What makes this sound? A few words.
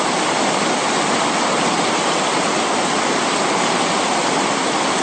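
static noise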